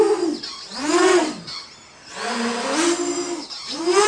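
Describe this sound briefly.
450-size quadcopter's electric motors and propellers whining in flight, the pitch wavering as the throttle changes.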